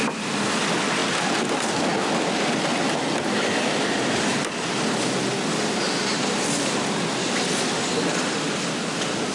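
A crowded congregation sitting down: a steady rustle and shuffle of many people and wooden benches, with two sharp knocks about one second and four and a half seconds in.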